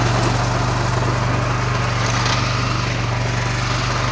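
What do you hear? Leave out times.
Swaraj Code compact tractor's diesel engine running steadily under load while its rear rotary tiller churns through soil.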